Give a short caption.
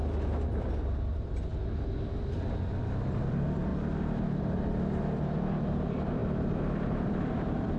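Side-by-side off-road vehicle's engine running under way.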